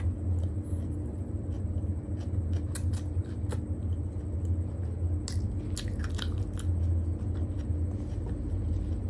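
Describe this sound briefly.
Close-miked chewing and mouth sounds of someone eating chow mein noodles by hand, with many short wet clicks scattered throughout, over a steady low hum.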